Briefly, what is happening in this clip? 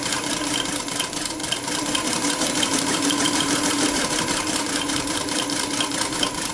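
Singer Featherweight 221 (c. 1951) electric sewing machine stitching a seam, its mechanism whirring with a fast, even clatter of needle strokes.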